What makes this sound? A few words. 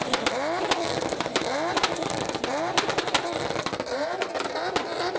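car engine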